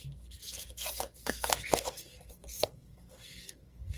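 A deck of oracle cards being shuffled and handled: quick irregular card snaps and rustles, dying away about three seconds in as a card is laid out.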